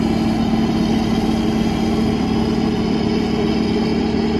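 Diesel engine of an Ammann single-drum road roller (soil compactor) running steadily as it drives, a constant hum with an unchanging pitch.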